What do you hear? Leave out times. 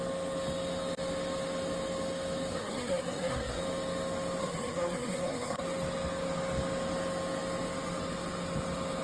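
Vacuum cleaner running steadily with a constant whine as its nozzle sucks lint off a commercial dryer's mesh lint screen.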